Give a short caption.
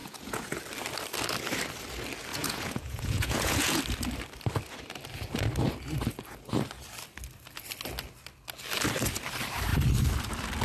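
Large cabbage leaves rustling and crinkling as they are handled and pulled from the plant, with a few sharp snaps.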